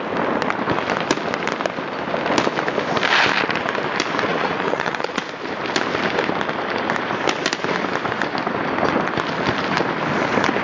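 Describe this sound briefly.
Many fireworks going off at once: a steady din of crackling with frequent sharp bangs standing out.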